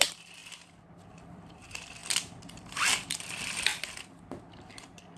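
Plastic Beyblade Volcanic Driver tip being twisted and rubbed by hand in its layer, making a few short scratchy scrapes about a second apart, to wear the driver in.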